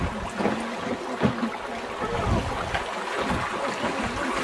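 Dunajec river water running around a wooden raft, with wind gusting on the microphone.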